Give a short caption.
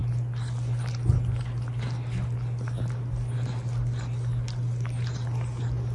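A Chihuahua nibbling and licking at another dog's head and ear, making small scattered mouth clicks over a steady low hum.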